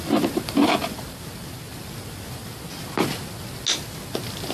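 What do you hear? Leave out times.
Plastic acrylic paint tubes and bottles being handled over a paper plate: scattered sharp clicks and taps of caps and tubes, about twenty in all, with quiet gaps between them.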